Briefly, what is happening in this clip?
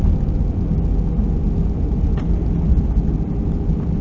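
Cabin noise inside a Southwest Airlines Boeing 737 just after landing.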